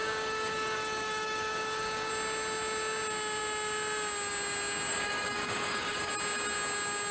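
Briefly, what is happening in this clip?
Model aircraft's motor and propeller running, heard from a camera mounted on the plane: a steady pitched tone with overtones over airflow noise.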